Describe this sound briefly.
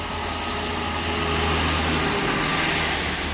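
Minibuses and other road traffic driving past on a mountain road, engines pulling hard, in several short clips with one vehicle swelling loud as it passes close.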